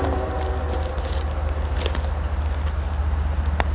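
Diesel freight locomotive's air horn sounding a chord that cuts off about half a second in, then a steady low rumble from the approaching train.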